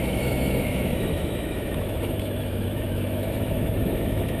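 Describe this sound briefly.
Motorcycle engine running steadily as the bike rides along a sandy track, mixed with dense wind rumble.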